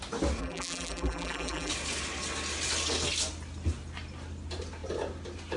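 Kitchen sink faucet running for a few seconds, water splashing into the sink, then turned off, with a couple of light knocks.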